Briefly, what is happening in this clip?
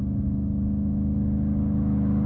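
Chevy Silverado's swapped 6.0-litre LS V8, with a Texas Speed 223/226 cam, Kooks 1-7/8 headers and a Borla XR-1 muffler, running hard on a drive-by with a steady exhaust note.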